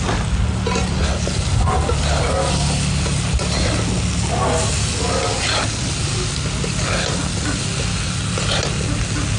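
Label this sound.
frying food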